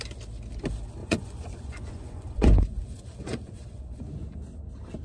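A few light knocks and one heavy, dull thump about two and a half seconds in, over a steady low hum inside a car.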